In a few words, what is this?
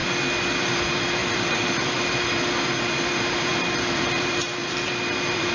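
power tool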